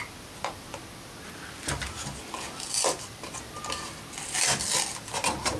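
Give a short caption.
Hands handling a paper milk carton: light crinkling and tapping of the cardboard as its spout is pressed shut and the carton is stood upright.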